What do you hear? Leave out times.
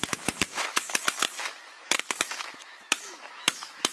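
A large flock of snow geese calling overhead, a dense, unbroken chorus of high honks.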